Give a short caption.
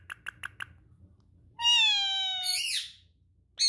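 Indian ringneck parakeet calling close to the microphone.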